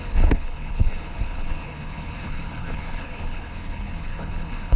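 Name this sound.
motorcycle engine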